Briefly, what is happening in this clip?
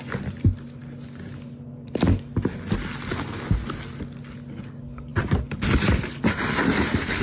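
Bubble wrap and shredded paper filler crinkling and rustling as a jar is dug out of a box and unwrapped.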